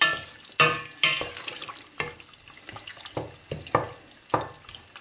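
Wooden spoon stirring raw diced turkey in oil in a stainless steel pot: irregular knocks and scrapes of the spoon against the pot, some with a short metallic ring, over wet squelching of the meat.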